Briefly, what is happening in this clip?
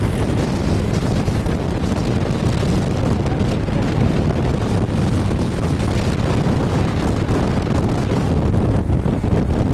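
Steady road noise from a moving car, with wind on the microphone and the engines and tyres of passing traffic.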